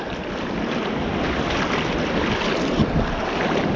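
Steady wind rumbling on the microphone, with small waves washing over the wet sand of the shallows.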